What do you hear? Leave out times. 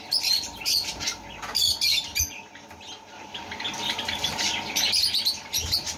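Nestling chicks calling: many short, raspy chirps repeated irregularly, the begging calls of young birds in the nest, over a faint steady hum.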